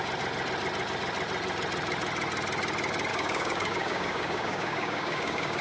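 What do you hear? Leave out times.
Tractor engine running steadily at a low idle-like chug. It is a recorded engine sound rather than the toy itself, which is pulled along by a string.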